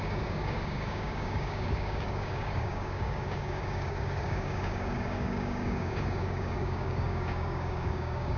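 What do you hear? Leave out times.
BMW R 18 Transcontinental's 1802 cc boxer twin running under way, with road and wind noise.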